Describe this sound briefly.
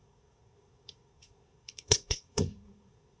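Plastic building bricks being handled and clicked together: irregular sharp clicks and snaps, some with a short knock, over a faint steady low hum.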